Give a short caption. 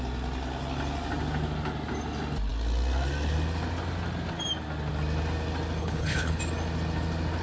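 Caterpillar D6R XL bulldozer's diesel engine running steadily as the machine pushes earth and brush with its blade, with clanking from its steel tracks.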